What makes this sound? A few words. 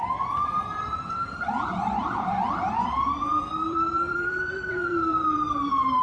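siren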